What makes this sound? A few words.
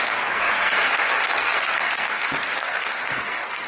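applause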